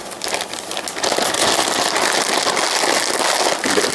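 Plastic zip-top bag of marinating beef strips crinkling and rustling as it is squeezed to push the air out and sealed shut, louder from about a second in.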